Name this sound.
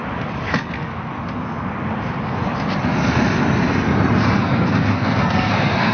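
blowtorch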